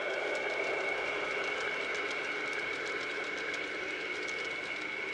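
G-scale model train, a Rhaetian Railway Krokodil locomotive hauling coaches, running past on garden-railway track: a steady running noise with faint repeated clicking of wheels over the rails, slowly growing fainter as it moves away.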